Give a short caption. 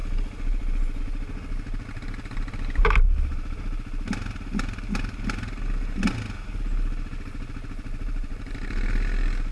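Suzuki LT-Z400 sport quad's single-cylinder four-stroke engine running while riding, the throttle opened and closed in several surges that rise and fall in pitch.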